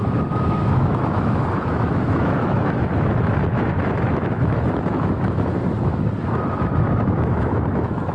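Loud, steady wind rush on the microphone of a moving motorcycle, mixed with the bike's engine and the rumble of its tyres over a rough, broken dirt track.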